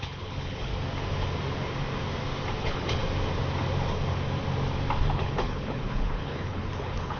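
Kanto Railway Joso Line diesel railcar running, its engine a steady low hum that swells over the first couple of seconds, with a few sharp clicks from the wheels on the rails.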